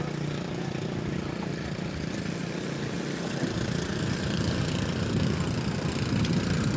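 Small boat engine running steadily, growing louder near the end.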